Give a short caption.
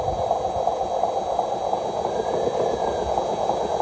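Radio-controlled model dump truck's electric motor and gearbox running, a steady noisy drone with a faint whine that rises and falls as it drives.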